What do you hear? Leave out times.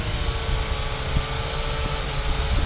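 Syma X8W quadcopter's motors and propellers whining, heard from a camera mounted on the drone, with wind buffeting the microphone as a heavy low rumble.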